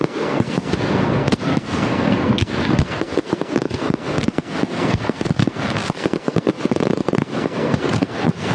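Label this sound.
fireworks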